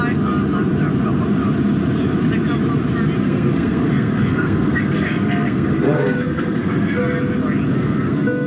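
Airliner cabin noise at cruise: a steady, even drone of engines and airflow heard from inside the cabin at a window seat, with faint voices over it.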